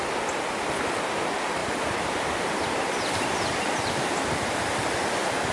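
Steady rushing of a river in flood: fast, high water pouring past.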